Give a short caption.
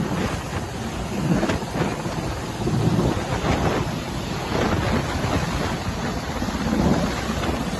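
Hovering helicopter's rotor downwash buffeting the microphone: a loud, rough rushing and rumbling wind noise that swells and eases.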